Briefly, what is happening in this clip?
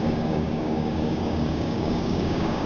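Airplane engines running at high power.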